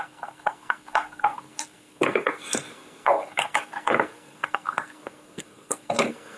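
Small Phillips screwdriver clicking and ticking as it unscrews the battery-compartment screw of a plastic clamp meter, then light plastic taps and clicks as the battery cover is lifted off. The clicks are irregular, with small clusters near the middle and again near the end.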